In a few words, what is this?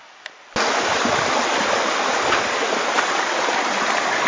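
stream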